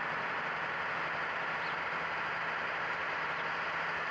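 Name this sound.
crane engine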